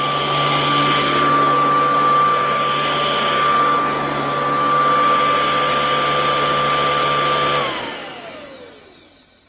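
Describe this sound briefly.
1986 Electro Hygiene (Royal 903) upright vacuum cleaner running with a steady high-pitched motor whine.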